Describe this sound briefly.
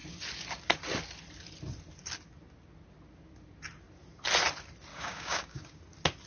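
Dry pea vines and dead leaves rustling and crackling as gloved hands pull them, with scattered sharp clicks of pruning snips cutting the stems at the ground.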